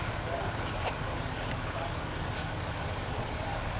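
Outdoor street ambience: a steady low rumble of traffic and wind with faint, distant voices, and a single sharp click about a second in.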